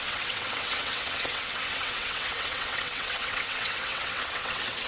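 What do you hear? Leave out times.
Pieces of salt fish (makayabu) frying in hot oil with chopped spring onions, a steady, even sizzle.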